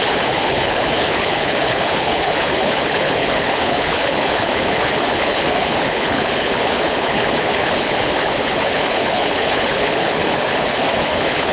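Steady, even rush of a tall waterfall plunging into a pool, cutting in suddenly right at the start.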